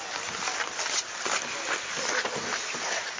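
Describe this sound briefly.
Ice hockey skates scraping and carving on an outdoor rink, with many sharp clacks of sticks striking the puck and each other.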